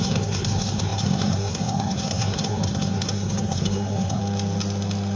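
Electric arc welding on a steel frame: the arc crackles and sputters without a break, over a steady low electrical hum.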